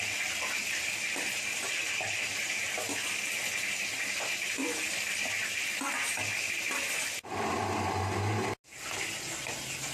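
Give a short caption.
A steel spoon scrapes and clinks against a steel bowl and a mixer-grinder jar as fried masala ingredients are spooned in, with scattered sharp clicks over a steady hiss.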